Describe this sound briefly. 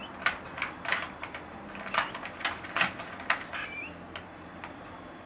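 Baby cockatiels tapping and clicking on the bars of a metal wire cage.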